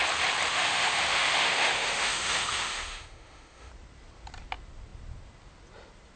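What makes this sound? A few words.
garden hose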